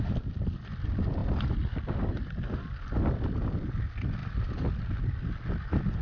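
Rocky Mountain Powerplay electric mountain bike rolling over loose rock scree, with its tyres crunching and the bike rattling and knocking over the stones, and wind buffeting the camera microphone.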